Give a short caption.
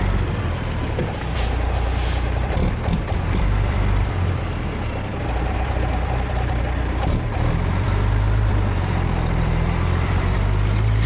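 Diesel semi tractor's engine running under load as it drags a stripped truck chassis across gravel, its speed rising and falling repeatedly.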